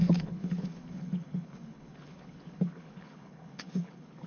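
Kayak on the water: water lapping against the hull, with a few sharp knocks scattered through.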